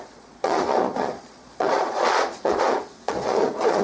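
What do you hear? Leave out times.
Rough rubbing strokes of a brush and hand working paint across a large painting surface.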